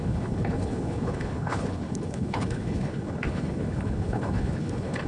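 Water dripping and splashing in small irregular patters, about one a second, as a wet gill net is hauled aboard a small fishing boat, over a steady low rumble of wind on the microphone.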